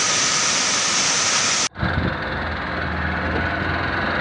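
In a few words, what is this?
stream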